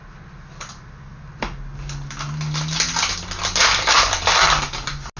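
A Topps Chrome Sapphire trading-card pack's foil wrapper being torn open by hand, crinkling and crackling, loudest about four seconds in, after a couple of light clicks.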